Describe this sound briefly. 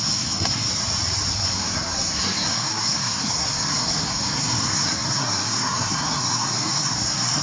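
Steady outdoor background of distant road traffic: a low, even rumble under a constant high-pitched drone.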